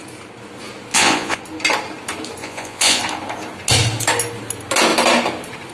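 Sharp metallic knocks and clunks, about one a second with a quick cluster near the end, as an aluminium pressure cooker is handled and set down onto the pan support of a steel gas stove.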